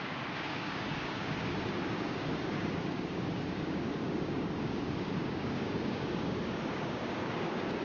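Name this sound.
surf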